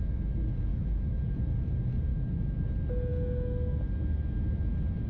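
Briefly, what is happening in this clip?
Airbus A320's jet engines at takeoff thrust, heard inside the cabin by the wing: a loud, steady rumble with a high steady whine.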